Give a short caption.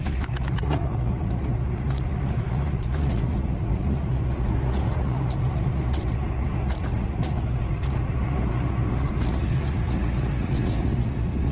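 Road bicycle riding along a paved road, heard from a handlebar-mounted action camera: a steady low rumble of wind and tyre noise.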